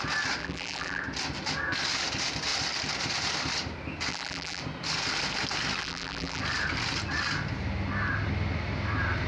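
Aluminium foil crinkling and rustling as it is pressed down and crimped around the rim of a cake pan, in quick irregular bursts that die away about seven and a half seconds in.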